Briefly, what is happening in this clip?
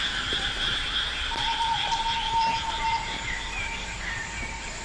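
Recorded woodland animal sounds played over a light trail's speakers: frog croaks and many short bird chirps and calls, with a few held whistling notes. A steady low rumble runs underneath.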